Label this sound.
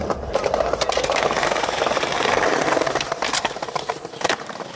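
skateboard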